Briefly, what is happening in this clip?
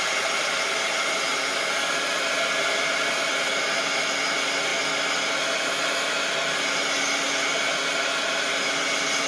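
Handheld craft heat tool (embossing heat gun) running steadily with a constant fan hum, blowing hot air to dry Mod Podge on a decoupaged napkin.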